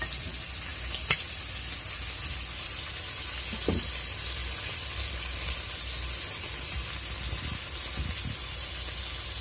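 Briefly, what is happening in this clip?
Masala-coated fish shallow-frying in a little oil on a flat dosa pan over low flame, sizzling steadily.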